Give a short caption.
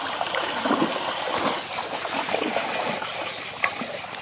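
Shallow muddy pond water splashing and sloshing as children wade through it and grope about with their hands, the sound swelling and easing irregularly.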